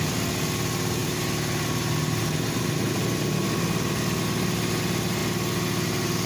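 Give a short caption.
Diesel engine of a Hino Dutro water tanker truck running steadily at idle while the truck delivers water through its hose.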